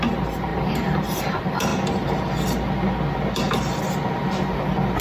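Spoon clinking and tapping against a pot or bowl while skimming foam off the top of fresh soy milk, a few scattered taps with a louder knock near the end, over a faint low hum.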